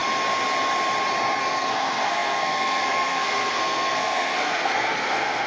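Handheld dryer blowing steadily to dry wet paint: a loud, even rush of air with a steady whine.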